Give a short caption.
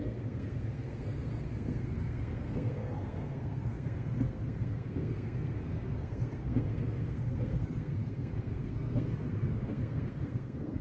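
Freight train of covered sliding-wall wagons rolling past at close range: a steady low rumble of wheels on rail.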